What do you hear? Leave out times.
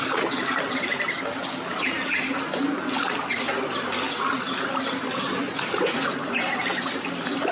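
Young dogs wading and splashing in a shallow muddy puddle, with scattered small splashes.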